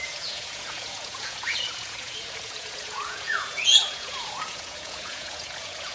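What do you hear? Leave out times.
Water trickling steadily down a small rock waterfall, with many short, sharp bird whistles and chirps scattered over it, each sliding up or down in pitch.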